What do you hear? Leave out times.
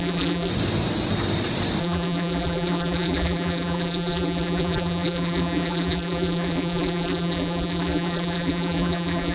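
Film laminating machine running steadily in production: a continuous mechanical din with a steady high whine over it.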